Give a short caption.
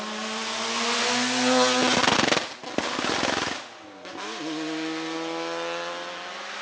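The twin-turbo 13B two-rotor rotary engine of a Group C race car accelerating hard past, its note rising in pitch.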